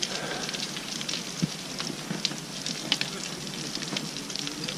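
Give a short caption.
Loose rocks falling down a steep scree gully: scattered irregular clicks and clatter over a steady hiss.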